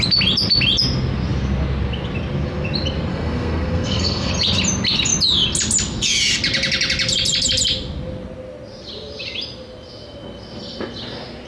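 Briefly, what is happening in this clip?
European goldfinch singing.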